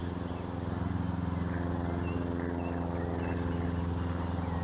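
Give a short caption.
A motor engine running with a steady low hum.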